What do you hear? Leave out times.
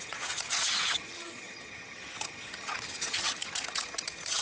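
Stiff paper cut-outs and card pages rustling and crinkling as they are lifted, flapped and turned by hand, in short irregular bursts.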